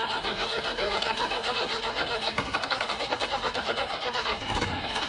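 A loud, engine-like rapid pulsing that starts suddenly and runs on without a break.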